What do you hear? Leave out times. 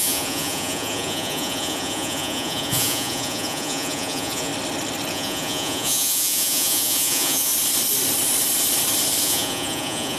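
EDM drilling machine burning a hole into carbide: a steady electrical hum with a steady high whine, broken by three short hissing spurts of spray.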